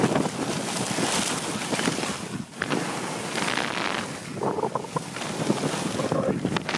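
Wind rushing and buffeting over the microphone of a skier moving fast downhill, mixed with skis scraping over the snow, the noise surging and easing with the turns.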